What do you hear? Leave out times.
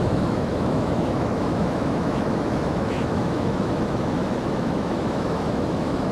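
Black Sea surf breaking and washing up over a flat sandy beach close to the microphone, a steady rush of water.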